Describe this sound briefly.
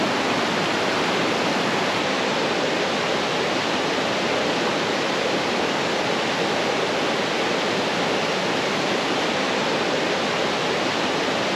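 Shallow river rapids rushing over boulders: a loud, steady rush of white water.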